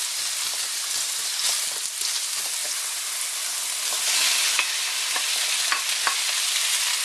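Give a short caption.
Sliced onions sizzling in hot oil in a nonstick frying pan, a steady hiss with scattered small crackles and pops, stirred with a wooden spoon.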